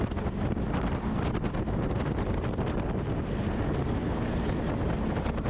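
Polaris RZR side-by-side driving off-road, its engine running steadily under heavy wind noise on the microphone.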